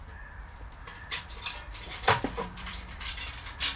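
A handful of small sharp metal clicks and clinks as retaining clips are worked onto the folding steel legs of a tent wood stove, the loudest about halfway through.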